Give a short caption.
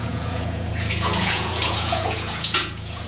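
Water splashing and trickling as it is poured over stone idols during a ritual bath, over a steady low hum.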